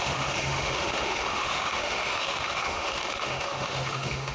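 Model railway coaches running past close by on sectional track: a steady fast clatter of small metal wheels clicking over rail joints, with a low steady hum underneath. The clatter drops away near the end as the last coach passes.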